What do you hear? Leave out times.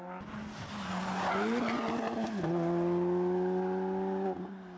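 Rally cars on a tarmac stage at full throttle.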